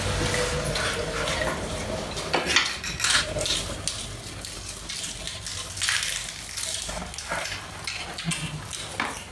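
Chopsticks clinking and tapping irregularly against rice bowls and plates as people eat.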